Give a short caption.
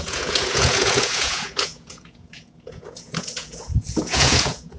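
Cardboard box being opened by hand.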